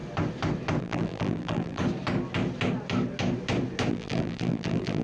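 Hammer blows on wood in a quick, even run, about three to four a second, as the coffin lid is nailed shut.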